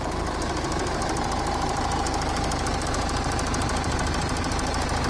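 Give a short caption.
Ford Kuga's Duratorq TDCi diesel engine idling steadily, with a clicking from the engine bay.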